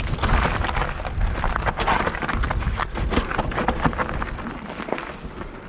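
Mountain bike tyres rolling over loose rock and gravel on a rocky descent, with a constant crunch and rattle and many sharp clicks of stones and bike parts. It eases off a little near the end.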